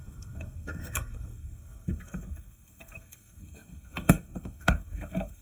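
Small hard plastic parts of a 3D-printed HPA magazine adapter being handled and pushed together by hand: faint scattered clicks and knocks, the sharpest about four seconds in.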